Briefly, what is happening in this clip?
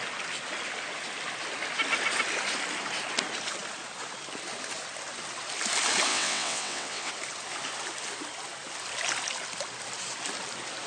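Sea water sloshing and lapping around a golden retriever swimming beside a concrete pier.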